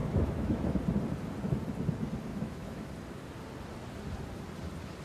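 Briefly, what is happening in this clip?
Thunderstorm.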